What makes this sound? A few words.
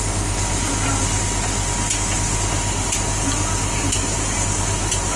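tumble dryer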